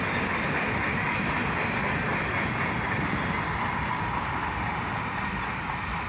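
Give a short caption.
CN freight train cars rolling past, steel wheels clattering rhythmically over the rail joints.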